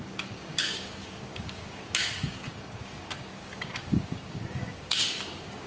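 Metal hand tools clinking and scraping against the parts of an open motorcycle crankcase, with three louder sharp clinks about a second, two seconds and five seconds in and lighter taps and knocks between them.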